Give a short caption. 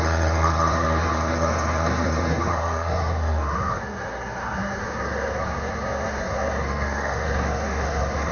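A 2007 Komatsu SK1020-5N skid steer's Yanmar 3.3-litre four-cylinder diesel running, its note shifting several times as the machine is worked.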